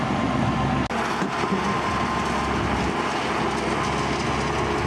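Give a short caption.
Shantui DH17C2 crawler bulldozer working as it pushes a pile of dirt with its blade: engine and tracks running steadily.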